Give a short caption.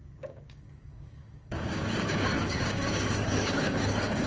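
A few faint taps as a die-cast toy excavator is handled.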